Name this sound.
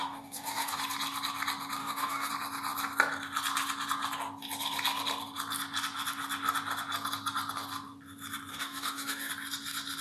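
toothbrush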